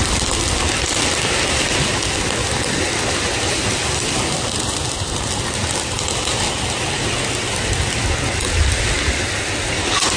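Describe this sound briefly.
Meat grilling over an open fire.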